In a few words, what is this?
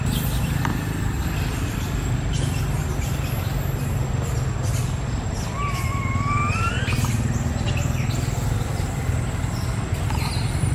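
animal call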